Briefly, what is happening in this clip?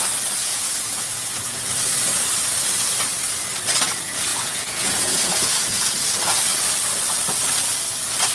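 Shark Rotator upright vacuum running with a steady high hiss as it sucks up small hard debris from carpet. The bits crunch and rattle up through it in a constant stream of clicks.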